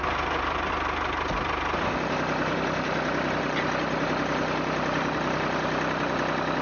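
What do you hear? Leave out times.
Small electric motor and gear drive of a homemade toy tractor running steadily as it drives.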